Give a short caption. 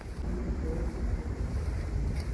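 Wind buffeting the microphone: a steady low rumble with a few faint clicks.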